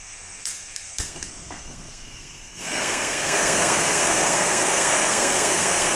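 Gas hissing from a Primus camping stove's burner as the valve is opened, with several sharp lighter clicks, then the gas catches about two and a half seconds in and the burner runs with a loud, steady rushing that grows a little louder a moment later. Fed propane through an adapter, it burns with a much higher, stronger flame than on isobutane, from the propane's higher pressure.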